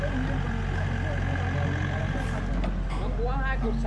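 Doosan excavator's diesel engine running steadily, with a higher steady whine over it that cuts off about two-thirds of the way in.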